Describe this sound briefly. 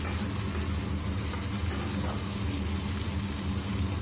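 Onion, green capsicum and garlic paste sizzling in hot oil in a metal kadai, stirred with a spatula that scrapes and clicks against the pan many times throughout.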